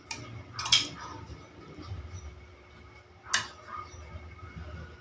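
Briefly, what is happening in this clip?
Dishes and utensils clinking during a meal.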